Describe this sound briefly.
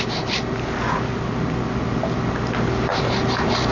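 Wool brush rubbing black penetrating dye onto the grained leather of a handbag: a series of soft brushing strokes.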